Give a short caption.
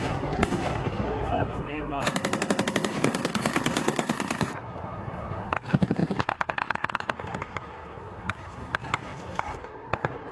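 Belt-fed machine guns firing on a live-fire range.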